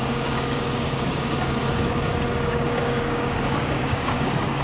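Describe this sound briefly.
Diesel engine of an Ajax self-loading concrete mixer running steadily while the mixer discharges concrete down its chute.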